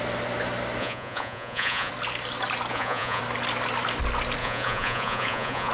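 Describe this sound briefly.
A hydroponic water pump is plugged in with a click at the outlet and hums steadily.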